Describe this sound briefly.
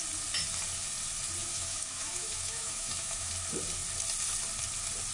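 Sliced carrots and green capsicum sizzling in hot oil in an open pressure cooker.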